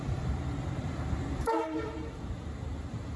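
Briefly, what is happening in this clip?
Long Island Rail Road bilevel push-pull train rolling past with a low rumble.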